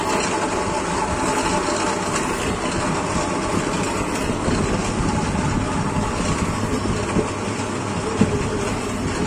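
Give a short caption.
A workshop machine's electric motor running steadily with a hum.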